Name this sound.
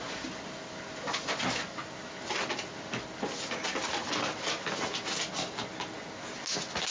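handling noise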